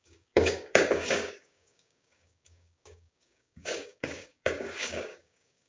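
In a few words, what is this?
spoon stirring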